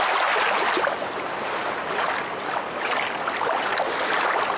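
Running water, a steady rushing hiss, with a few faint short sounds near the end.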